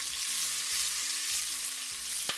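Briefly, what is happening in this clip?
Sliced red onions sizzling in hot oil in a stainless steel pressure cooker, stirred with a wooden spatula that clicks and scrapes against the pot now and then.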